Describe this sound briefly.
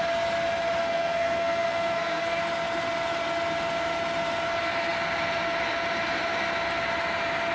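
American Pacemaker engine lathe's spindle engaging.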